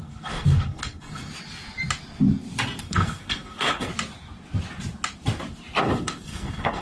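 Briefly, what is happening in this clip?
Wooden barn gate being handled and opened: scattered clicks and knocks.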